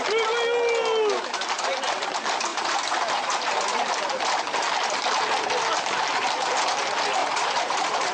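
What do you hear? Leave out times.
Hooves of a tight pack of Camargue horses clattering continuously on an asphalt road, mixed with the shouting of a crowd running alongside.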